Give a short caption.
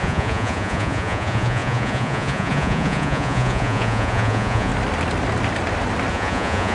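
Steady rushing background noise.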